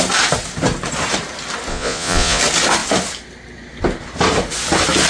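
Cardboard packaging being handled: a molded pulp insert lifted out of a cardboard box, with plastic wrap rustling. It comes as a scattering of faint, short scrapes and taps.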